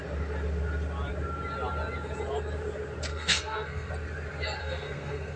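Passenger train running, heard from inside the carriage: a steady low rumble, with a short sharp noise about three and a half seconds in.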